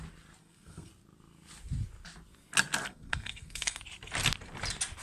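Handling noise: light clicks and metallic jangles, a dull thump about two seconds in, then a quick run of clicks and rattles through the second half.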